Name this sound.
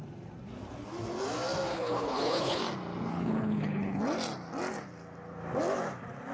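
race car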